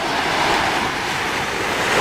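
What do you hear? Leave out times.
Small waves breaking and washing up on a sandy shore.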